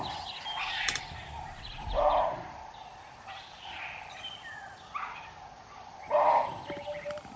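Evening bush ambience: scattered short bird calls and chirps over a faint steady background, with louder short calls about one and a half seconds in and again about six seconds in.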